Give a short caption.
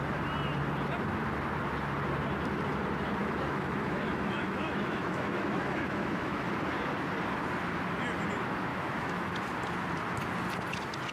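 Steady loud outdoor noise over a soccer pitch.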